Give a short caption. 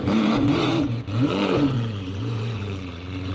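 Lamborghini Aventador SV's naturally aspirated V12 with a straight-pipe Fi exhaust, idling loudly and blipped again and again, each rev rising and falling quickly, in clusters with sharp cracks at the peaks.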